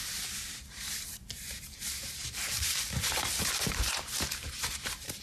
Sound effects > Objects / House appliances
Gathering paper spread out and straightening it together